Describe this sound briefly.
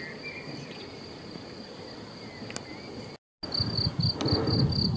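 Steady high-pitched insect stridulation, crickets or bush-crickets, with scattered short bird chirps.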